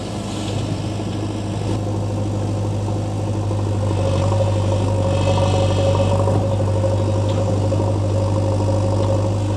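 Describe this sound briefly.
Diesel engine of a JCB 3DX backhoe loader running steadily as it digs soil and loads it into a tractor trolley.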